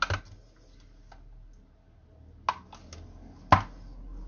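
A few light clicks and taps from paint cups and tools being handled on the work table during acrylic pouring; the sharpest knock comes a little under four seconds in.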